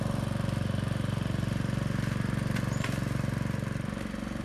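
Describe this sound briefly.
Bison gasoline push lawnmower's small engine running steadily as it is pushed through grass and rough ground.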